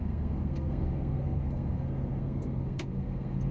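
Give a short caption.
Truck engine running steadily at road speed, heard from inside the cab, with a low drone and road noise.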